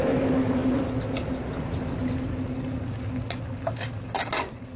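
A ladle and a bowl clinking sharply a few times against a metal wok as starch slurry is poured into the simmering broth, the strongest pair of clinks near the end. A steady low hum sits under it throughout.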